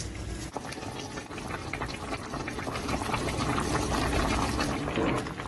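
Pot of miswa soup with patola and squid balls simmering: faint bubbling broth, with a ladle stirring through it.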